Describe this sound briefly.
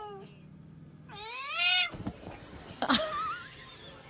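Domestic cats meowing.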